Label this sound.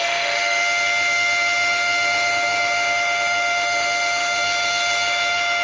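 goal horn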